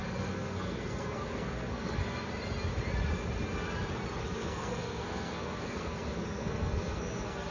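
Steady low rumble of outdoor background noise, with a few small surges and no distinct event.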